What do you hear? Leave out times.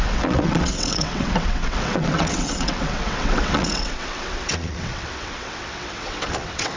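Socket ratchet wrench clicking in about four short runs as a door latch pin is tightened, over a steady low hum.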